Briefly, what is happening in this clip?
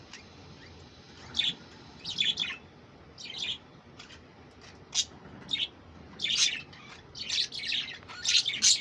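Budgerigars chirping and chattering.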